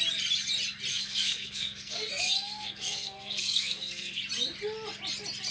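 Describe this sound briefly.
A flock of budgerigars chattering in an aviary: a dense, continuous mix of high chirps and warbles, over a steady low hum.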